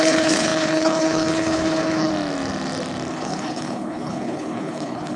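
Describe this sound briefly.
The 70 cc seven-cylinder Seidel radial engine of a scale model Udet Flamingo biplane, running in flight.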